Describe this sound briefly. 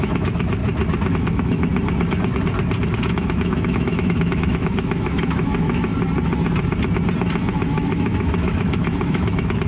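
Excavator's diesel engine running steadily at working speed, heard from inside the cab as the machine moves across the site.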